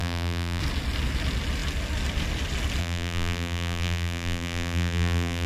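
Steady outdoor ambience of a large city square heard from a distance: an even hiss with a strong low rumble and no distinct events.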